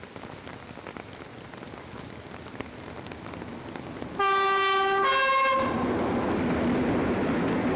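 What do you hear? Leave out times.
Steady rain.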